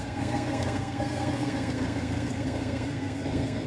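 Diesel engine of a tracked Kubota rice carrier running steadily as the crawler moves over a dyke under a full load of rice sacks. It is a constant, even engine note over a low rumble.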